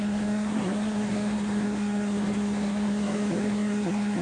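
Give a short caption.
T-6 Harvard's Pratt & Whitney R-1340 Wasp nine-cylinder radial engine and propeller droning steadily in cruise flight, heard from inside the cockpit.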